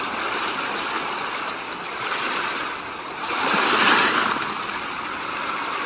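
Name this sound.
ocean waves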